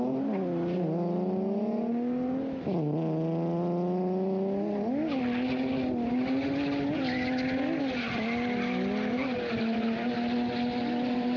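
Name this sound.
drift car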